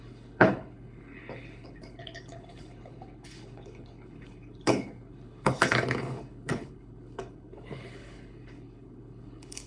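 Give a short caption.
Clicks and knocks from a miniature liquor bottle's screw cap being twisted off and small bottles and a glass handled on a wooden table.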